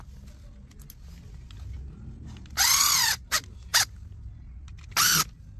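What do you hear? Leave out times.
Small electric screwdriver whirring in four short runs, with two brief blips after the first, its pitch rising and falling each time as it drives screws back into the housing of a BMW iDrive controller.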